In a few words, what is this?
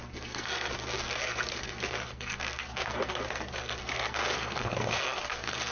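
balloon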